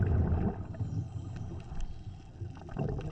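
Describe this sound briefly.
Underwater water noise around a moving camera.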